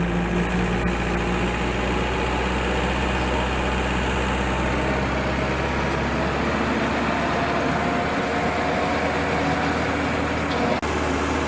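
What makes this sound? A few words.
tractor engine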